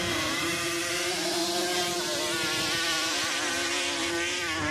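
Racing quad (ATV) engines at high revs, making a sand drag run up the dune strip. The engine note holds steady at one high pitch and wavers near the end.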